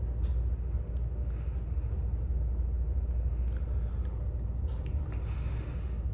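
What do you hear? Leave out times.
Fujitec elevator car travelling down its shaft.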